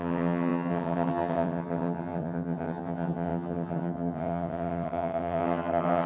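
Tatra T4D tram set approaching on its track: a rumbling run with a whine that slowly falls in pitch and gets stronger, the whole sound growing louder about five and a half seconds in.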